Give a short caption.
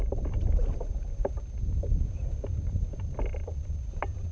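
Low rumble of wind and water around a fishing kayak, with scattered clicks and knocks from the angler's rod, reel and gear as he casts and works a jerkbait.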